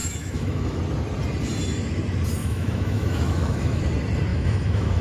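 Double-stack intermodal well cars of a freight train rolling past close by: a steady heavy rumble of steel wheels on the rails, with brief high-pitched noise near the start and again about two seconds in.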